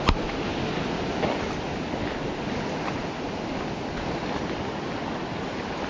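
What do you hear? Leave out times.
Steady rush of a river running fast after heavy rain, its whitewater heard through the trees.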